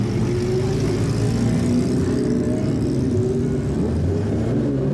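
Lowered Nissan Skyline C10 sedan's engine and exhaust running at low revs as it pulls out and drives slowly past, the note rising and falling slightly in pitch.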